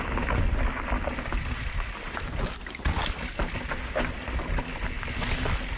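Wind buffeting the microphone while riding an e-mountain bike, with a low rumble and frequent short knocks and rattles from the bike rolling over rough ground.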